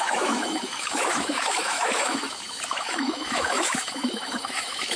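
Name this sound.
wading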